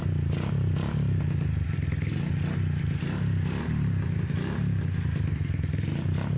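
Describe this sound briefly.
Bajaj motorcycle's single-cylinder four-stroke engine, fitted with a 24 mm carburetor and an aftermarket slip-on muffler, running steadily with a fast, even exhaust beat and some mechanical clatter. It is holding its idle without stalling, now that the air screw is set at two and a half turns and the idle raised.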